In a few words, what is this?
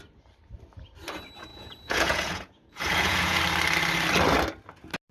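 power tool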